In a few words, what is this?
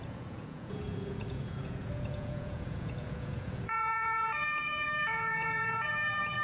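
police siren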